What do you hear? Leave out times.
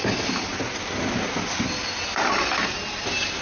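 Plastic bags and cardboard packaging rustling and crinkling as the parts of a cordless stick vacuum cleaner are taken out of the box, with several short knocks as the wrapped parts are set down on a tiled floor.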